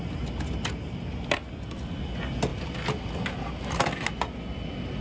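Scattered light clicks and knocks of computer cables being unplugged and handled, about eight in all, over a low steady room hum.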